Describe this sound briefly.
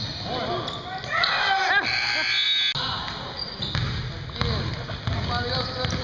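Basketball bouncing on a hardwood court during a full-court game, amid indistinct players' voices.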